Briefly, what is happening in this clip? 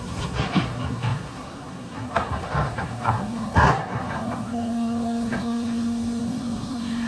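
John Deere excavator's diesel engine running with a steady hum, under repeated sharp cracks and knocks as the machine breaks into a tree's limbs.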